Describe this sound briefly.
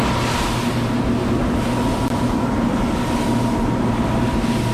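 A boat's twin outboard motors running steadily at speed, with the wake rushing behind.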